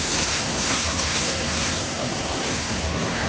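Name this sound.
wok sizzling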